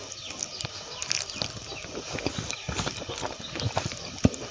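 Close-miked eating sounds: chewing and mouth smacks, a rapid irregular run of small wet clicks with one sharper click near the end, alongside fingers squishing rice on a banana leaf.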